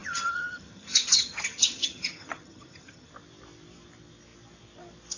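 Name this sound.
monkey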